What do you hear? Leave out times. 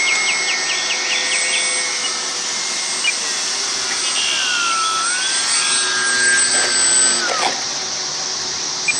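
A small foam-board RC plane's electric motor and propeller whining overhead.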